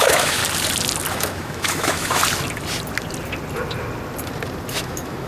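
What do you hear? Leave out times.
Hooked bass thrashing at the water's surface beside the boat as it is reeled in.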